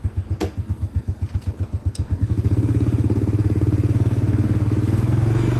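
A Honda Dream's single-cylinder four-stroke engine idles with an even, rapid pulse after a cold morning start. About two and a half seconds in it revs up and holds at a higher speed, picking up cleanly without stumbling. A short sharp click is heard early on.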